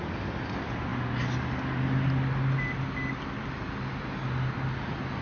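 Electric motors of a Wagoneer's power-folding rear seats humming steadily for about four seconds as the seats move, with a brief break near the end. Two short high beeps sound about two and a half seconds in.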